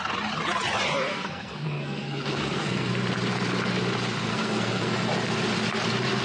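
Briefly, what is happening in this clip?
Lifted diesel pickup truck engine running as the truck rolls slowly past, with three brief sharp sounds scattered through.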